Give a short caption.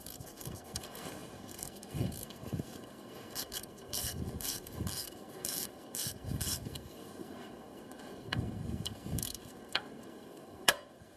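Ratchet with a 10 mm socket loosening the thermostat-cover bolts: irregular runs of clicking and metal scraping.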